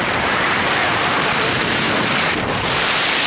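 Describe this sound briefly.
Loud, steady rush of wind over a helmet camera's microphone as a skydiver flies under an open parachute canopy, setting in suddenly.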